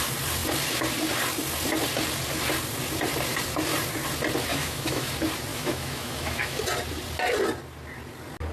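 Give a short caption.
Onion-tomato masala sizzling in an aluminium pressure cooker.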